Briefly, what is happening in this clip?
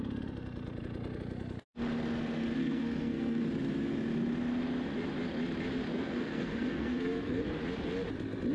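KTM dirt bike engine under way, its pitch climbing and falling repeatedly with throttle and gear changes, holding steady in long stretches.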